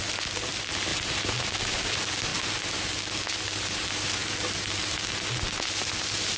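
Vinyl record surface noise as the stylus tracks the groove: a steady hiss with scattered crackles and sharp pops over a low steady hum.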